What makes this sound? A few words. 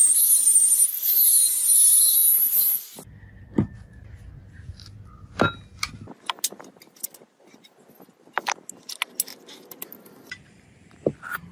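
angle grinder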